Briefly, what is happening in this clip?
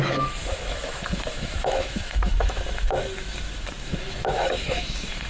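Metal spoon scraping and clicking against a nonstick kadai and a ceramic bowl as fried cashews and raisins are scooped out of hot ghee, over a steady soft sizzle of the ghee.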